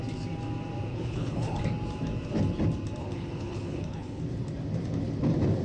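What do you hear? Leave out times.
JR West 521 series electric train pulling away and accelerating, heard from inside the front car.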